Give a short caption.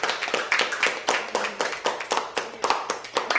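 A congregation clapping.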